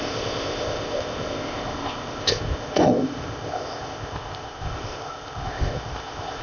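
Road traffic passing in a city street, with a short louder sound about three seconds in and a faint steady hum in the second half.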